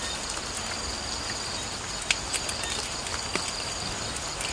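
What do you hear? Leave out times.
Steady high trilling of night insects, with a handful of scattered sharp clicks.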